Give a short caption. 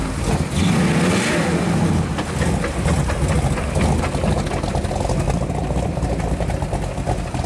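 The engine of a 1969 Chevrolet Camaro running through its exhaust as the car rolls by at low speed.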